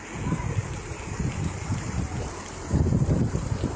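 Floodwater rushing in a torrent along a street, a steady loud wash, with wind buffeting the microphone in low rumbles that grow stronger near the end.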